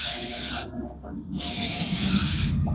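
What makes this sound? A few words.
spray paint can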